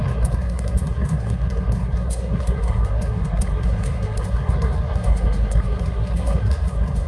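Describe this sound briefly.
Great Lakes Central diesel locomotives idling: a steady low rumble with faint steady tones riding above it.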